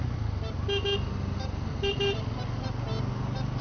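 A vehicle horn gives two quick double toots, about a second in and again about two seconds in, over the steady low rumble of a motorcycle riding in slow traffic.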